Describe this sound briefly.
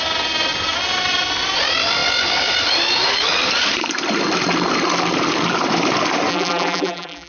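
Electric drill motor of a homemade kayak drive, spinning a propeller in a bucket of water: a steady motor whine that rises in pitch as it speeds up.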